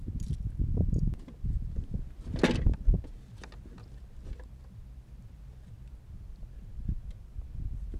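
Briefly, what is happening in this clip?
Scattered metallic clicks, knocks and rustles as a bass is unhooked from a crankbait with metal pliers and handled on a plastic kayak, over a steady low rumble.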